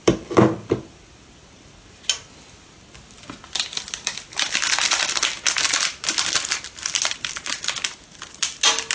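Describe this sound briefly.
Plastic wrapper of a hazelnut wafer biscuit crinkling and rustling as it is opened by hand.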